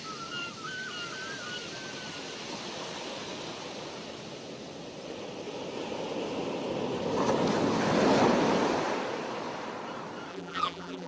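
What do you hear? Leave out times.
Sea waves swelling and washing in three big surges, with wind on the microphone.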